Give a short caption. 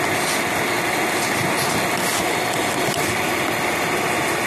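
A steady low hiss with a few faint clicks as a plastic retaining cap is worked out of the rubber shifter boot.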